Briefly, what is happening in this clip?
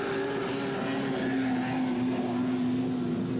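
Snowmobile engine running at steady high revs as the sled skims across open river water, holding one even pitch.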